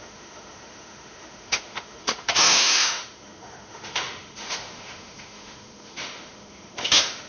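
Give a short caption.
Flat knitting machine at work: irregular sharp clacks and knocks from the needles and carriage.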